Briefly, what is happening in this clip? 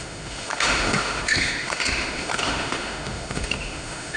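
Badminton rally.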